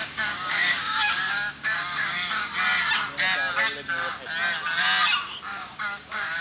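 Waterfowl honking repeatedly: many short, arched calls following one another a few times a second.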